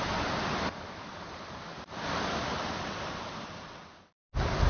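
Steady outdoor rushing noise, spliced from several short clips: it drops in level about a second in, comes back up at two seconds, fades to a brief silence just past four seconds, then returns with a heavy low rumble.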